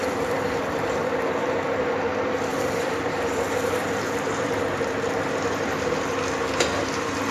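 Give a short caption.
Chopped tomatoes and spices frying and simmering in oil in a nonstick kadai, a steady sizzle over a steady low hum, with a few light clicks of a silicone spatula stirring.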